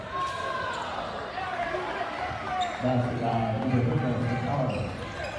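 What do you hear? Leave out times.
Basketball game in a large gym: the ball bouncing on the hardwood court amid shouts and chatter from players and spectators, echoing in the hall.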